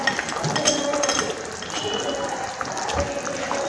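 A spatula stirring onion and capsicum pieces through thick, simmering chilli sauce in a pan: faint wet stirring over a steady low sizzle, with scattered light scrapes and taps of the spatula.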